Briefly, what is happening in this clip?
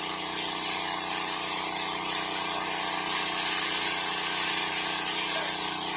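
A homemade circular-blade sawmill, modelled on a Lucas Mill and driven by a twin-cylinder engine, runs steadily under load while its blade cuts through a log with a loud hiss.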